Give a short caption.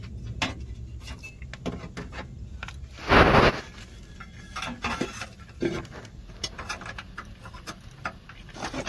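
Metal inner door assembly of a Rheem gas water heater being handled and fitted into the burner opening: scattered metal clinks, knocks and scrapes.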